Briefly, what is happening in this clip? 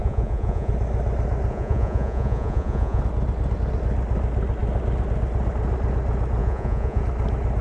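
Harley-Davidson Road King Classic's V-twin engine running steadily under way, heard from on the bike.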